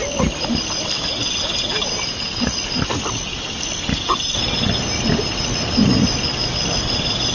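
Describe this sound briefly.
Wild boar and piglets foraging, with short scattered grunts and rooting sounds in leaf litter. A regular high chirping repeats steadily in the background.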